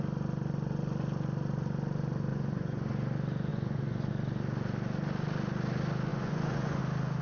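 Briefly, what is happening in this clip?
Go-kart engine running continuously while the kart is driven, loud at the onboard microphone; its note drops briefly a few times and picks up again.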